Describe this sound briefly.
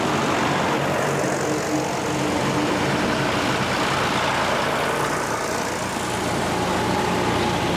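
Vintage tractor engines running steadily as several tractors drive past one after another, each growing louder as it approaches and passes close by.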